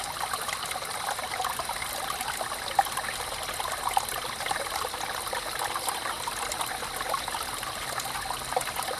Paper Dome 紙教堂, Nantou County - Water sound
Water sound
Zoom H2n MS+XY
Puli Township, 桃米巷52-12號